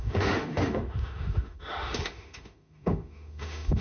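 Clattering knocks and rustling, with a sharp knock about a second in and two more near the end.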